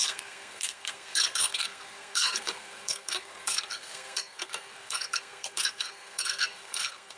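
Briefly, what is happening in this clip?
A metal spoon scraping and tapping in a non-stick frying pan as cooked chicken livers and carrots are scooped out and dropped into a plastic food-processor bowl. It gives many irregular clicks and scrapes over a faint steady hum.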